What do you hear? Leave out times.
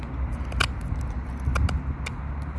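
Sanrenmu fixed-blade knife cutting into a wooden stick: a scattered series of short, sharp clicks as the blade bites and shaves the wood, over a steady low background rumble.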